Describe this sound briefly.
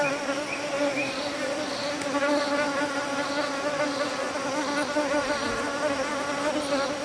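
A flying insect buzzing steadily close by, its wingbeat hum wavering slightly in pitch.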